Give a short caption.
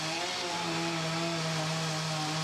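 Chainsaw running hard as it cuts into the trunk of an uprooted tree, its pitch rising and sagging as the chain bites and eases off.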